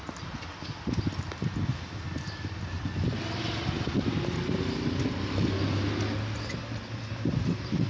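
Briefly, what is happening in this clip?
Footsteps of heavy boots on paving stones.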